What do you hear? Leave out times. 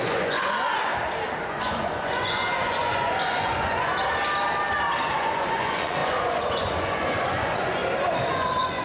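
Basketball game in a gym: a ball bouncing on the hardwood court amid the voices of players and spectators, all echoing in the large hall.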